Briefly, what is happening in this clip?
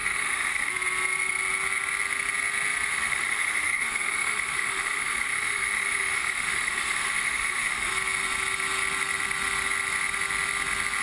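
Formula Jedi single-seater's motorcycle engine pulling hard up through the gears.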